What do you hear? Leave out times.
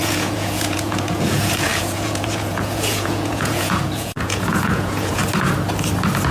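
Hands kneading gram-flour (besan) dough in a bowl: faint, irregular squishing and rubbing strokes as the crumbly flour and water are pressed into a dough.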